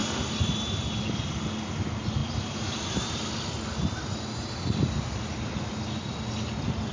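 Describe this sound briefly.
Whine of a Honeybee FP fixed-pitch electric RC helicopter's motor and rotors, its pitch wavering up and down as the throttle changes rotor speed. A low rumble sits underneath.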